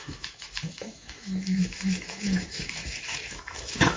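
Toothbrush bristles scrubbing a dog's teeth: faint, soft scratchy scrapes and clicks. In the middle come four short low hums from a voice.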